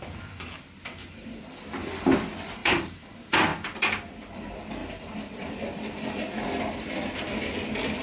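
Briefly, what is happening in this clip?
Glass tea glasses, a metal tray and a glass sugar bowl clinking and knocking as they are set out and handled.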